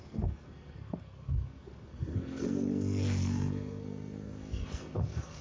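Wind buffeting the microphone of a moving motor scooter, in irregular gusts. About two seconds in, a vehicle engine swells to a peak and fades again as it passes.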